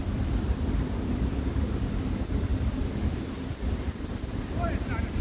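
Wind buffeting the phone's microphone: a low rumble that rises and falls in gusts. A faint distant voice comes in near the end.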